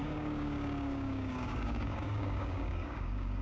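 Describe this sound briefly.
2006 MV Agusta F4 CC's 1078 cc inline-four engine running as the bike rides at low, steady speed.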